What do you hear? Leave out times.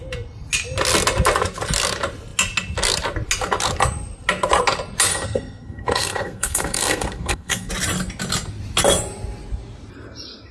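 Metal hand tools and engine parts clinking, clicking and scraping in many short, irregular knocks, typical of working on a two-stroke engine's cylinder head.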